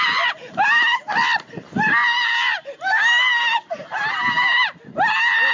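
A person screaming over and over in a high-pitched voice: about seven cries in a row, each under a second long, rising and then falling in pitch, with short breaks between them.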